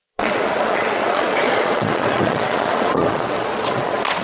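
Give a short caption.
Badminton rally.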